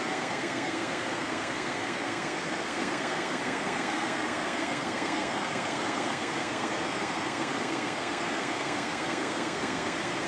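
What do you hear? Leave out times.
Heavy rain pouring down steadily, a dense even hiss with no let-up.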